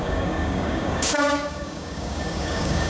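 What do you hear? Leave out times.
A rail-head treatment train hauled by GB Railfreight Class 66 diesel-electric locomotives (EMD two-stroke diesels) passing.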